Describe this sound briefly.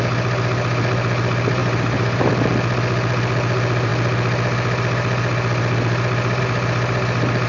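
A 2001 Ford Excursion's engine cold-starting.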